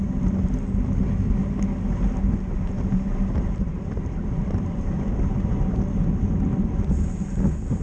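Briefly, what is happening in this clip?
Steady wind rushing over a bicycle-mounted action camera's microphone at racing speed, about 40 km/h.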